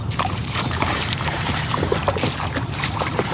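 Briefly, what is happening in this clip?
A hooked gray trout (weakfish) splashing at the water's surface while a spinning reel is cranked, with a few sharp clicks of rod and reel handling, over a steady low motor-like hum.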